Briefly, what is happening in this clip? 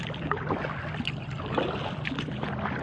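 Lake water lapping and splashing against the hull of an inflatable kayak under way, with many small, irregular splashes and drips.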